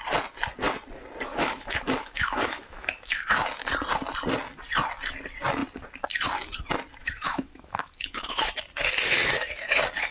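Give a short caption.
Hard frozen ice being bitten and chewed close to a clip-on microphone: crisp crunches in quick succession. After a few quieter clicks.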